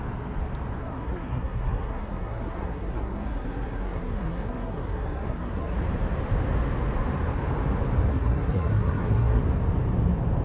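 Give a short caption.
City street traffic heard from a moving bicycle, with cars passing over a steady low rumble.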